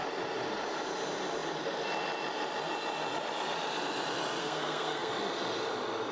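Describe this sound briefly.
Radio-controlled model vehicles running: a steady mechanical noise, with a faint whine that rises and falls a few times.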